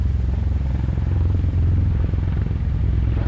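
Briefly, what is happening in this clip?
Aircraft engine, a loud, steady low drone with a fast pulsing beat.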